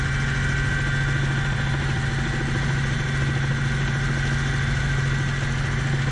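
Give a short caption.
Helicopter engine and rotors heard from inside the cabin: a loud, steady drone with a strong low hum that does not change.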